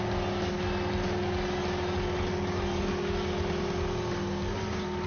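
Skid steer engine running steadily while it works a round hay bale on its bale spear, with a steady whine held over the engine.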